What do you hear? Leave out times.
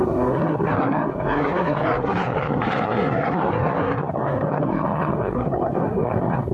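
Wind buffeting an outdoor microphone: a steady, rough rushing noise.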